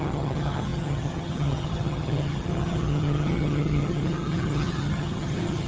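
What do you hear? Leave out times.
Steady road noise of a motor vehicle's engine running close by, with a low hum.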